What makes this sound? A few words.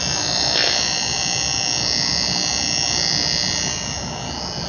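welding arc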